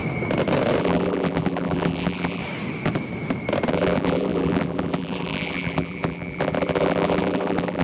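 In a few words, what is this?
fireworks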